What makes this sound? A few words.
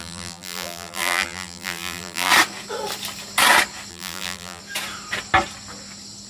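shovel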